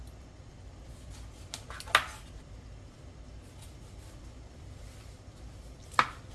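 Two sharp knocks of kitchenware being handled, about four seconds apart, over a low steady hum.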